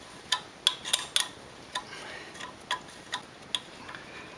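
Sharp metallic clicks and taps, irregularly spaced at a few a second, from hand tools knocking against the steel parts of a Hummer H3's front suspension.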